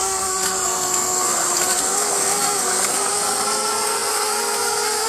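Four DYS BE1806 brushless motors spinning 5045 props on a small FPV racing quadcopter, giving a steady, high-pitched whine. The pitch rises and dips slightly as the throttle changes.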